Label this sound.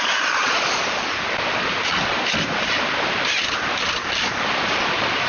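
power drill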